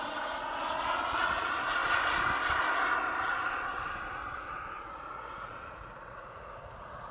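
Radio-controlled scale model of a Grumman F9F Cougar jet flying overhead. Its engine's steady pitched note swells to its loudest about two and a half seconds in, then fades as the model flies away.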